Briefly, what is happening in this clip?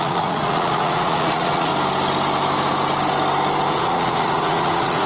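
John Deere 5310 tractor's three-cylinder diesel engine running steadily under load as it pushes a front leveling blade through straw and soil.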